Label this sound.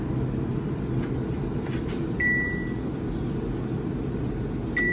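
air conditioner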